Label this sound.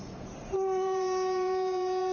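train horn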